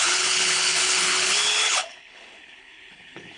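Bosch Professional 18 V cordless drill drilling a hole into the corner of a wooden window frame. The motor whines steadily for about two seconds, rising slightly in pitch just before it winds down and stops.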